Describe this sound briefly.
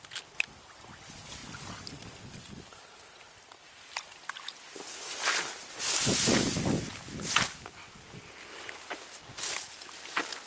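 Dry weeds and brush rustling and swishing against clothing as a person walks through a tall weedy field, with footsteps and irregular louder swishes where stems scrape close by.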